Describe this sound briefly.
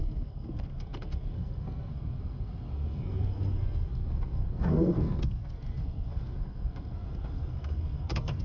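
A Ford F-350's 6.7-litre Power Stroke V8 turbo-diesel running with a steady low rumble. About five brief, louder noises rise over it, spread through the stretch.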